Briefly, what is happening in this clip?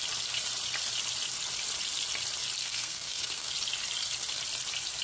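Sliced onions and bell peppers sizzling in a hot skillet, a steady frying hiss.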